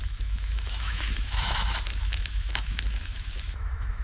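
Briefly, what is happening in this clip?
Embers crackling and popping in a small earth-pit fire under field rats roasting on a wire grill, with a steady wind rumble on the microphone.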